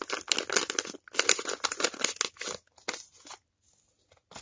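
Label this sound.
paper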